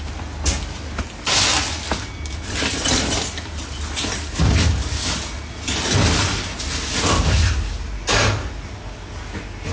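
Knocks, clatter and rustling at a metal locker as belongings are stowed in it, with a few louder bangs; the loudest comes about four and a half seconds in.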